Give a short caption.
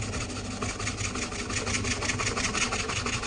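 Soap-impregnated steel-wool pad (Svint) scrubbing rust off a straight razor blade in quick short back-and-forth strokes.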